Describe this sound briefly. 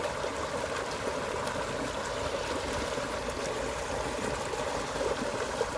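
Small shallow stream running fast over a low cascade: a steady rush and splash of water.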